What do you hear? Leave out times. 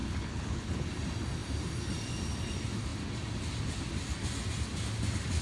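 A mixed freight train's cars rolling past at speed. There is a steady deep rumble with wheels clicking over the rail joints and a faint high wheel squeal now and then.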